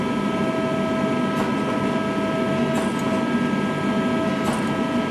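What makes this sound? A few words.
hammer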